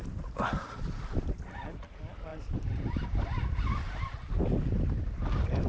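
Wind buffeting the microphone with a low rumble, loudest in the last two seconds, over choppy lake water around a small boat.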